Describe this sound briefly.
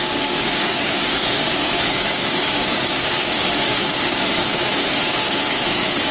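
Automatic rollover car wash at work: its brushes and water spray make a steady, loud rushing hiss.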